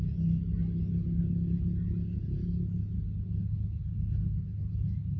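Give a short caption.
Steady low rumble with a low, even hum, like a motor running.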